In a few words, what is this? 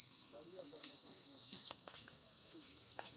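insects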